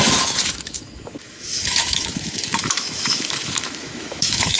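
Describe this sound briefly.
Crispy deep-fried chicken pieces and fried banana chips being tossed and mixed in a metal bowl.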